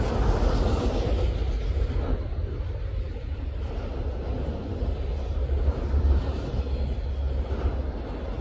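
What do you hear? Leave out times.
Autorack cars of a passing freight train rolling by: a steady, loud sound of steel wheels on the rails with some clickety-clack.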